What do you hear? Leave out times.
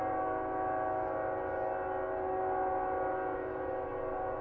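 Locomotive air horn sounding the grade-crossing signal: two long blasts, a short one and a final long one, each a chord of several steady tones. Under it is a low, steady rumble.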